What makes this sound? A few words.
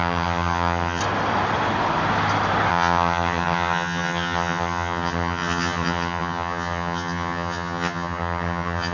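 furnace burner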